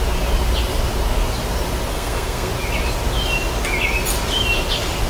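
Scattered short, high bird-like chirps, several close together about halfway through, over a steady low background rumble.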